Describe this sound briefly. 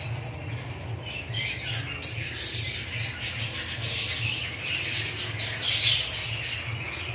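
Many caged small birds chirping and squawking together in a continuous chatter, over a steady low hum.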